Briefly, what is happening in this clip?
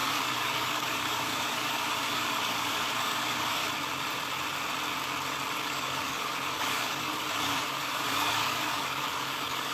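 Motor-driven LEGO model of a Toyota 4A-GE four-cylinder engine running steadily, its plastic mechanism whirring, with small swells in level now and then.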